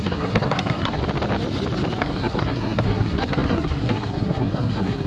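Motorcycle of a sidecar tricycle running at road speed, a steady engine and road rumble, with wind buffeting the microphone throughout.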